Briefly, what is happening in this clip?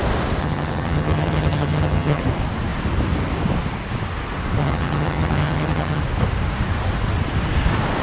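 Ocean surf breaking and washing over a rocky lava shoreline in continuous surges, with wind buffeting the microphone.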